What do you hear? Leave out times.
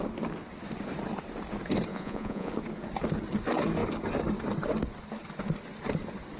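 Mountain bike rolling over a rough trail: a steady tyre and drivetrain hum, broken by frequent irregular knocks and rattles as the bike hits bumps.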